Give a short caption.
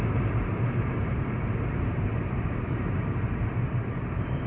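Steady low rumble of road and engine noise inside the cabin of a car cruising along a highway.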